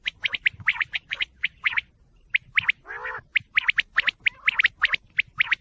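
Female common quail calling: quick clusters of short, high chirps, broken by a brief pause about one and a half seconds in and a lower, raspy call about two and a half seconds in.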